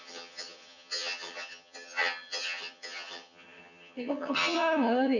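Metal spatula scraping and clinking against a metal kadai as it stirs sliced vegetables frying in it, with a light sizzle. A person's voice comes in about three and a half seconds in.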